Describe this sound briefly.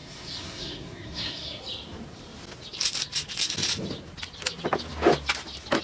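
Homemade rock tumbler's car starter motor running loud with a steady hum.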